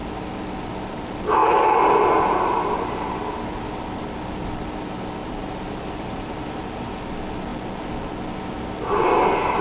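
A man breathing deeply through his nose, twice: a louder breath about one and a half seconds in, fading over about a second, and a softer one near the end, over a steady background hiss.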